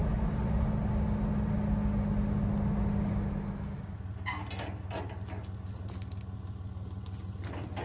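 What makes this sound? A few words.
car interior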